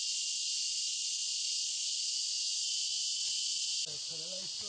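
Loud, steady, high-pitched insect chorus drone, filling the upper range evenly. About four seconds in it drops abruptly in level and a voice begins.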